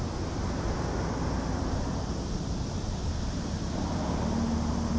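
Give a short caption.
Road traffic on a nearby street.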